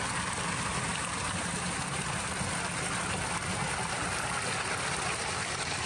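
Sulphur spring water gushing out from beneath a rock into a pool, a loud, steady rush of churning water.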